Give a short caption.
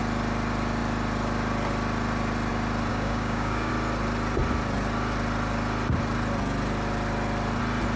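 Huskee 35-ton log splitter's engine running steadily, with a few sharp knocks.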